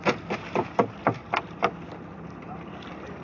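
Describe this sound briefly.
A boat engine drones steadily under wind and water noise while a gill net is hauled by hand over the side of a small wooden boat.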